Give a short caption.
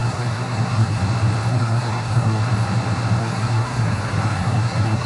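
Steady low machine hum with an even hiss over it, unbroken and unchanging.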